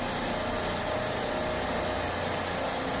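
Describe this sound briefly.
Steady drone of supermarket refrigeration compressors running in a machine room, a constant low hum with a steady mid-pitched tone over it.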